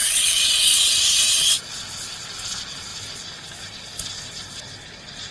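Lelit espresso machine's steam wand steaming cold milk in a steel pitcher. A loud hiss for a little under two seconds as the milk is stretched, then it drops abruptly to a quieter steady hiss as the milk keeps heating.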